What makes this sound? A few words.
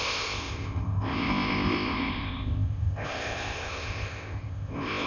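breathing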